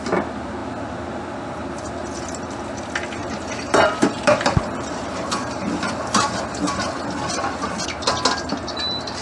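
A metal ladle knocking and scraping against a wok and a stainless steel bowl as oil is swirled around the wok and ladled back, in scattered clinks with the loudest knocks about four seconds in.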